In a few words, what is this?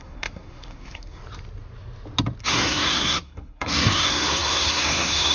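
cordless drill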